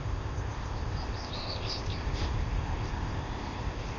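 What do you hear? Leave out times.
Low, steady rumble of a Bombardier CRJ-1000's two rear-mounted jet engines as the regional jet rolls along the runway, with birds chirping a few times.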